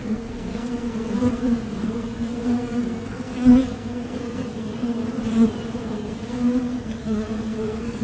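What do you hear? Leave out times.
A mass of honeybees buzzing: a steady, even-pitched hum of many wingbeats, with a few brief louder buzzes as single bees pass close.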